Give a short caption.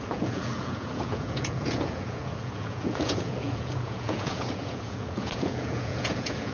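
Towboat's engine running steadily under load, pulling a grounded sailboat free, with wind and water noise and scattered knocks and splashes.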